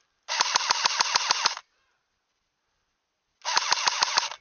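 Cyma CM045A AKS-74U-style airsoft electric gun firing two full-auto bursts, about a second and a half and then about a second long, with a pause of nearly two seconds between them.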